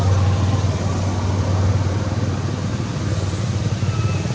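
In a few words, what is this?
vehicle engine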